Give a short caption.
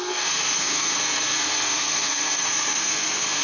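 Hardinge HLV lathe running with no load, a steady machine whine made of many pitched tones from its 1.5 hp three-phase drive.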